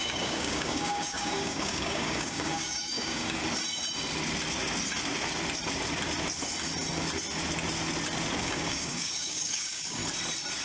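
Class 37 diesel-electric locomotive's English Electric V12 engine working hard as it hauls the train, heard from an open coach window just behind it. A loud steady engine note with a high whistle on top, mixed with the wheels running on the rails.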